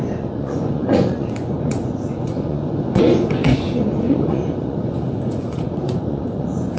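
Craft materials being handled on a tabletop: a few soft clicks, knocks and rustles from scissors and paper or cardboard, the sharpest click about three and a half seconds in, over a steady low room hum.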